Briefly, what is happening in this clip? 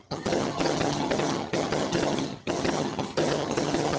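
Aerial fireworks going off: a quick run of sharp bangs and dense crackling as shells burst overhead.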